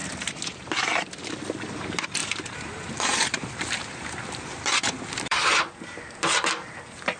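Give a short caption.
A ladle scraping and stirring in a cooking pot as boiled cassava is mixed into cooked mutton. There are several separate loud scraping strokes over a steady background rush.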